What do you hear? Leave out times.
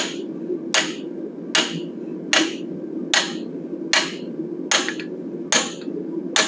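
Hammer blows on a 1/8-inch fuller held against a steel bear head, texturing the beard and sideburns.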